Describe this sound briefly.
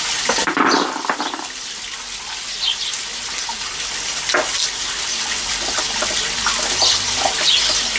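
Steady trickling water with many short, high chirps from small birds scattered throughout.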